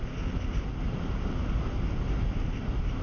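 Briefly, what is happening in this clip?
Jet ski running steadily under way: engine and jet-pump noise mixed with rushing water from the wake and heavy wind buffeting on the microphone.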